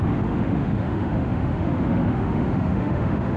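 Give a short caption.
Benbow crater's active lava lake on Ambrym volcano boiling violently and throwing up lava fountains, heard as a steady low rumble.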